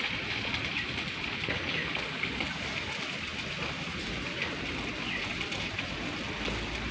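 Smouldering homemade tin-can chulha (wood stove) giving off thick smoke: a faint, even hiss with scattered small crackles and ticks.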